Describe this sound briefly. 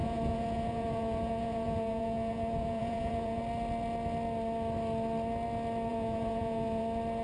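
Multiplex EasyStar RC plane's electric motor and pusher propeller whining at a steady pitch in flight, heard close up from a camera mounted on the fuselage, with wind buffeting the microphone.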